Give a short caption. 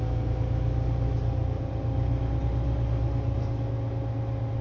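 Solaris Urbino 18 IV articulated city bus's DAF diesel engine idling at a standstill.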